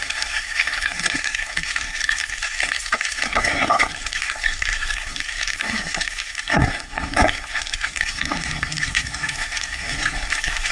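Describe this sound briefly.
Water sounds picked up by a diver's camera while swimming.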